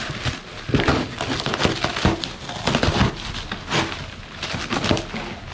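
Plastic wrapping crinkling and cardboard rustling as a wrapped box is cut open with a utility knife and unwrapped: irregular crackles and sharp clicks, busiest in the first half.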